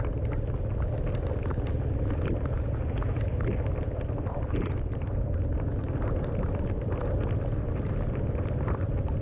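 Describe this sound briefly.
Steady low rumble and hiss of a car driving on a wet road in the rain, with scattered sharp ticks throughout.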